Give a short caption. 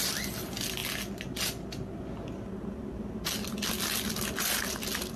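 Clear plastic shrink-wrap crinkling and tearing as it is handled and peeled off a packaged photobook. It comes in several bursts of rustling with short quiet pauses between them.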